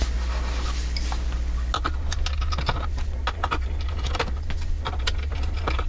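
Small Phillips screwdriver backing tiny screws out of a metal heatsink plate: light, irregular metallic clicks and ticks that grow more frequent about one and a half seconds in.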